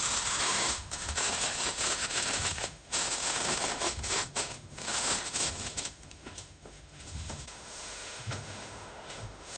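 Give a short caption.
Aluminium foil crinkling and rustling in repeated bursts as a sheet is torn from the roll and pressed down over a disposable foil baking tray.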